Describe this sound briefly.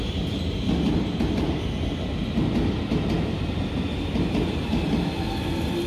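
Korail electric multiple-unit train on Seoul Subway Line 1 pulling away from the platform.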